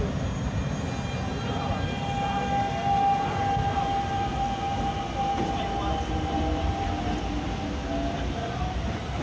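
Electric multiple-unit commuter train pulling away from the platform: a steady motor whine with fainter higher tones, a few of them rising in pitch as it gathers speed, over a low rumble of wheels on rails.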